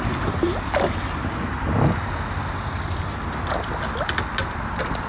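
Light water splashing and a few soft knocks as a hooked crucian carp is drawn in at the surface, over a steady low background rumble.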